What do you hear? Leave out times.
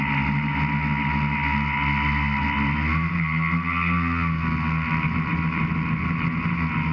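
Tricopter's three electric motors and propellers spinning up from rest.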